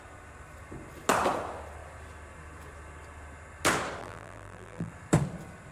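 Sharp cracks of cricket balls striking in an echoing indoor net hall over a steady low hum. There is one about a second in, another midway, and two in quick succession near the end.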